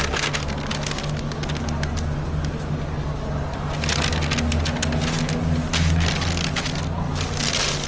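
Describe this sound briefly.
Newspaper pages rustling and crinkling as they are turned and folded, in several short bursts over a low steady hum.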